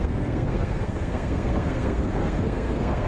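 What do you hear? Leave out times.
Wind rushing over the microphone of a camera on a moving mountain bike, a steady, loud low rumble.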